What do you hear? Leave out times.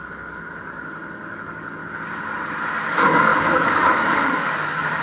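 Toyota Land Cruiser off-roading on a dirt track, its engine running steadily with tyre and wind noise, heard from outside the body by the rear wheel.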